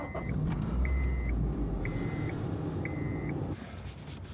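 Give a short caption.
Car interior sounds.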